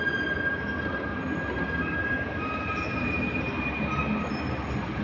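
Hino truck rumbling low in the cab as it rolls up a RoRo ferry's steel loading ramp, with several drawn-out high metallic squeals over the rumble.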